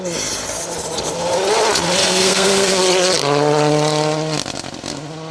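Ford Fiesta Rally2 car's turbocharged four-cylinder engine at full throttle on gravel, with a loud hiss of spraying gravel. The engine note breaks off briefly twice. The car is loudest about three seconds in, where the note steps down.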